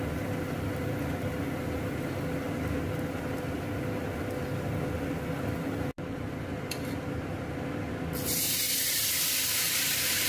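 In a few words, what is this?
frying batter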